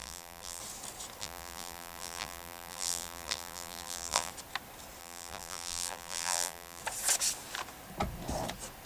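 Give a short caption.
Paper rustling and rubbing as hands turn and smooth the pages of a handmade paper journal.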